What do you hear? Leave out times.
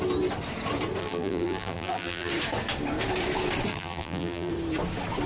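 Racing pigeons cooing in the loft: low, wavering coos repeated one after another.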